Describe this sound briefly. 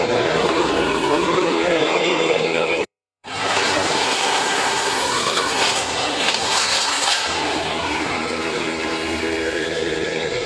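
Towable wood chipper running at speed, its engine drone steady.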